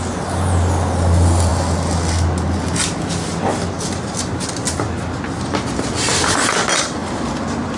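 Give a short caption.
Hand-work noises on a Depron foam model airframe: scattered light clicks and taps of a craft knife and steel ruler.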